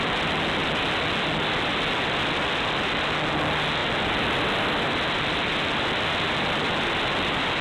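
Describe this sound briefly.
Loud, steady rush of airflow over the onboard camera microphone of a radio-controlled model airplane in flight, with a faint low hum that comes and goes.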